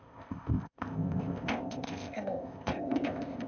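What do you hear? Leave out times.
Hand tools working on a truck's steel fender brackets and frame: a quick, irregular run of sharp metallic clicks, clanks and knocks.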